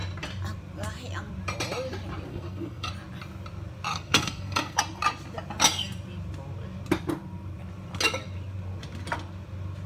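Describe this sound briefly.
Popcorn popping inside a lidded stainless saucepan.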